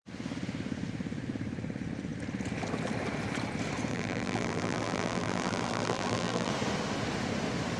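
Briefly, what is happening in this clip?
Sea waves washing over a flat sandy beach: a steady rushing with a strong low rumble.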